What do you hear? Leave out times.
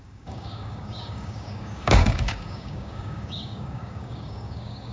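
Outdoor ambience.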